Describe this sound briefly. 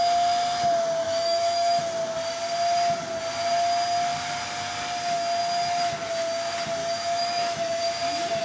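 Vacuum cleaner running steadily with a constant high-pitched whine, its hose nozzle held against a basset hound's coat.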